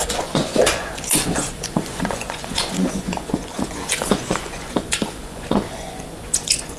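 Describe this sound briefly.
Children eating instant cup noodles.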